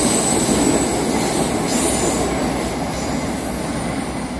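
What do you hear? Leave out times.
Metro train passing on an open-air curve, its wheels rumbling and squealing on the curve.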